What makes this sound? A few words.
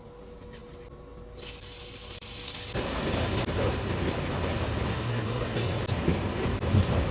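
frying pan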